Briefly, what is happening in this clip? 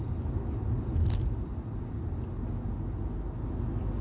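Steady low rumble of a moving car heard from inside the cabin, with a few faint crunches as a fried chicken sandwich is bitten and chewed.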